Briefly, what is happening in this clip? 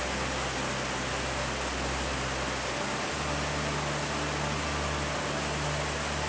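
Loud, steady rush of water from a rain-swollen mountain stream and waterfall, loud enough to drown out a voice.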